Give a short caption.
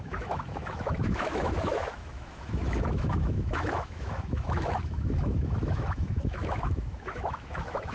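Small waves lapping at the water's edge in irregular surges.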